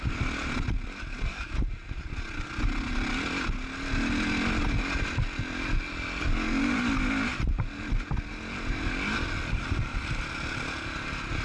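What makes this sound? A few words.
dirt bike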